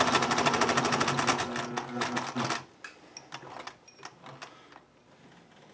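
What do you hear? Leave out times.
Industrial zigzag sewing machine stitching through a parachute suspension line, running fast with a rapid even rattle.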